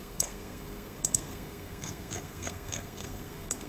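Computer mouse clicking: a few sharp single clicks, two of them in quick succession about a second in, with softer faint ticks between, over a low steady hum. There is a brief hiss at the very start.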